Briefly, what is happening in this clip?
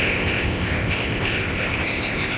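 River water flowing: a steady, even rushing hiss.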